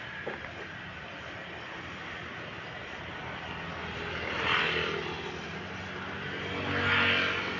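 Steady road traffic noise, with two vehicles passing by that swell and fade about four and seven seconds in.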